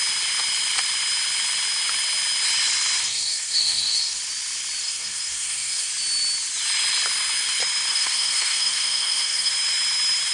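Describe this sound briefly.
Electric plunge router with a flush-trim bit running at a high whine while it trims the overhanging edges of 3 mm HDF boards glued onto a speaker cabinet.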